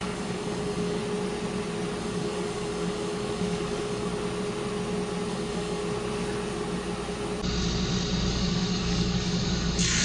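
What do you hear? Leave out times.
Grizzly G0458Z 18/36 drum sander running on its first test run, a wooden board feeding through under the sanding drum.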